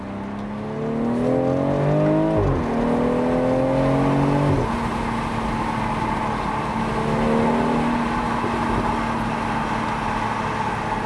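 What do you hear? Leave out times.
BMW X3 M40i's turbocharged 3.0-litre straight-six accelerating hard.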